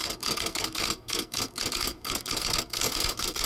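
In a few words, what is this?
typewriter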